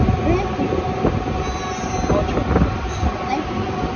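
Amusement-ride car moving, with a steady electric hum and low rumble, and scattered voices over it.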